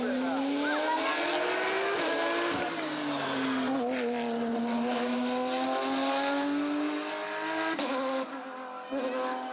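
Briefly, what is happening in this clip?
Porsche 911 race car's flat-six engine accelerating hard up a hillclimb course, its pitch climbing through each gear and dropping at the shifts.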